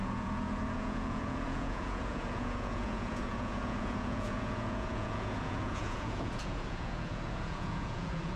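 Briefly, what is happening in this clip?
Ford Focus Mk2 race car's engine running hard at speed, its pitch climbing through each gear and dropping back at every shift, several times over.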